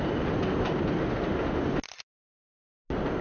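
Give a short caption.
New York City Subway 7 train pulling out of a station.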